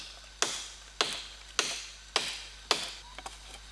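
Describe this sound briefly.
Machete chopping and shaving a wooden stick.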